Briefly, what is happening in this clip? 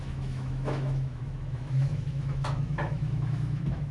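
A motor engine running steadily with a low drone.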